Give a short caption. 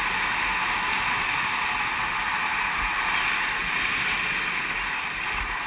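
Steady rushing noise of longboard wheels rolling fast down asphalt.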